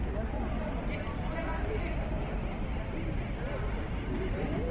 Kebena, Addis Ababa, Éthiopie - sedistkilo's weyelas
weyela is how's called the bus crier. he announces the stops and destination of the blue and white mini vans.
sedistkilo = the 6th kilometer from piazza.
Addis Ababa, Ethiopia, 28 October 2011, 19:41